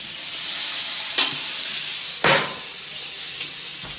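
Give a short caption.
Steaks sizzling on a hot gas-grill grate, with scattered clicks and knocks.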